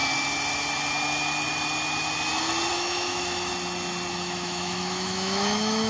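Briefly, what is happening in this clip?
Model turboprop engine of a large RC Pilatus Porter running on the ground: a steady turbine rush with a high whine.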